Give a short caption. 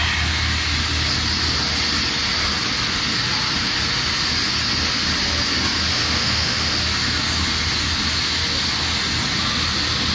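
A CNC machine runs steadily through a finishing cut on a roll, a low hum under an even hiss.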